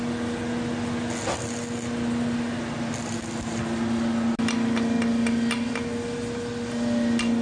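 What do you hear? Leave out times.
Metal hand tools tapping on a welded-up broken bolt in an engine cylinder head: a run of quick, uneven metal taps, with a steady machine hum underneath.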